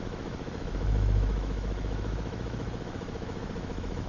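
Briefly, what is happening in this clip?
Car interior driving noise picked up by a dashcam: steady engine running and tyre hiss on a wet road.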